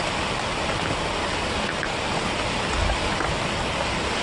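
Wooden jigsaw puzzle pieces clicking and tapping as they are handled and fitted on a cork board: about half a dozen small, irregular clicks, the loudest about two seconds in, over a steady faint hiss.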